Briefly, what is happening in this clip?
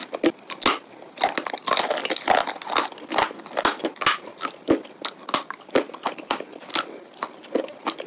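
Chalk coated in grey paste being bitten and chewed: many sharp, irregular crackles and snaps.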